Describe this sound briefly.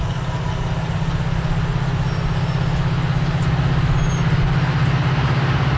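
SunRail commuter train passing: the diesel locomotive's engine drones steadily and grows louder as it approaches.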